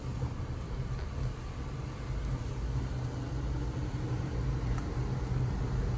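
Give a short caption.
Steady low rumble of a car on the move, heard from inside the cabin: engine and road noise with no distinct events.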